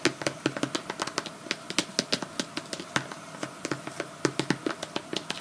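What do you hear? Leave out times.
Long acrylic fingernails tapping and scratching on a glossy vinyl cosmetic bag and its handle: a quick, irregular run of light clicks and scratches.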